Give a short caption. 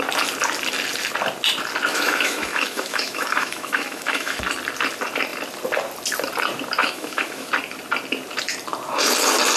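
Eating black bean sauce instant noodles with wooden chopsticks: about five loud noodle slurps spread through the stretch, between wet chewing and small clicks.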